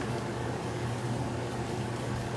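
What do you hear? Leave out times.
Sharp .22 LR rifle shots in an indoor range, over a steady ventilation hum.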